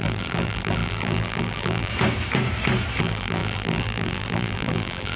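Stadium cheer beat: sharp, even strikes about three a second, the crowd beating time, over a low steady rumble. The beat stops about five seconds in.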